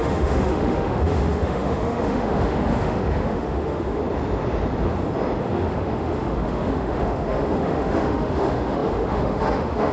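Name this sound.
subway train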